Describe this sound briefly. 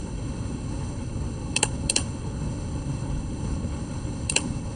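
Computer mouse clicking, about fourteen sharp clicks spaced irregularly, some single and some in quick runs of three or four.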